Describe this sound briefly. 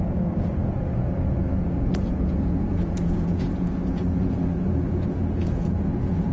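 A steady low droning rumble with several held low tones, an unchanging ominous drone from the film's soundtrack. A few faint light snaps sound over it.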